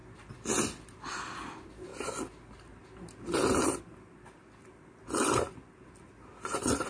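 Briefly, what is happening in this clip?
Close-up mouth sounds of eating Bisaya vegetable soup (law-uy) from a bowl.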